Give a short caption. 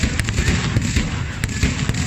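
Fireworks going off in dense, rapid volleys of bangs and crackling.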